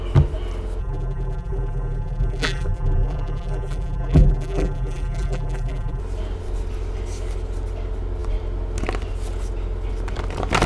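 Reading cards being handled on a tabletop: about six separate sharp taps and clicks as cards are picked up and laid down, over a steady low hum.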